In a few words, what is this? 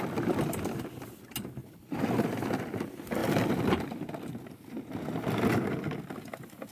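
duck decoys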